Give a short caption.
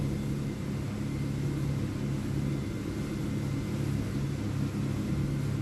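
Speedboat's outboard engines running steadily at speed, heard from inside the cabin, with the rush of the hull through the water.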